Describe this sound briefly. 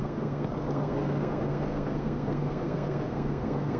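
Wind and road noise from a moving car, picked up by a camera mounted outside on the car's roof: a steady rushing over a constant low hum, swelling a little now and then.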